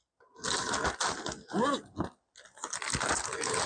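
Irregular crunching and clicking handling noises, with a brief murmur of voice about halfway through.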